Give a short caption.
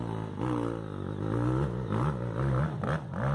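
Off-road motorcycle engine revving, its pitch repeatedly rising and falling as the rider climbs a steep dirt trail.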